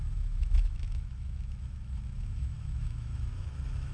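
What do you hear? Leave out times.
A Subaru driving on the road, heard from a camera suction-mounted on the outside of the door: a deep, steady rumble of wind buffeting and engine and road noise, the engine note slowly rising and falling as the car speeds up and eases off.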